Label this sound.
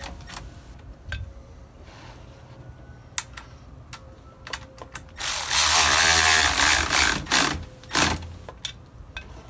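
electric ratchet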